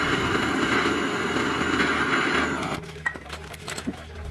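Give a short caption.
Hand-held butane torch burning with a steady hiss as it heats the brake disc bolts on a motorcycle's rear wheel.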